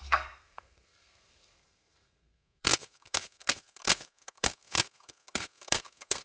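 Sharp, irregular metallic clicking of a hand tool working the bolts on the timing chain cover of a BMW R100 engine case, starting about two and a half seconds in.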